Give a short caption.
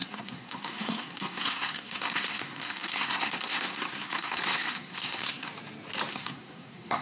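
Kitchen handling noise: irregular clicks, taps and light knocks of dishes, utensils and containers being moved, coming in clusters with a few soft rustling stretches.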